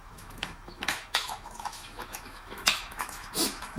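Wet chewing and mouth smacks of a person eating fufu and slimy okra soup by hand, with scattered sharp clicks. A short low sound falling in pitch near the end is the loudest moment.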